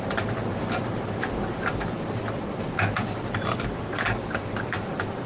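Irregular small clicks and light scrapes of a circuit board being eased by hand out of a metal amplifier chassis, with a slightly louder click about halfway.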